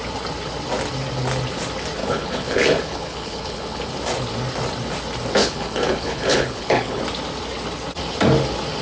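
Ground beef browning in a pot with a faint steady sizzle, broken by several knocks and clinks, the loudest about eight and a half seconds in.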